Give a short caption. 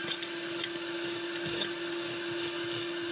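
Portable 12-volt car vacuum cleaner running steadily with a constant motor whine.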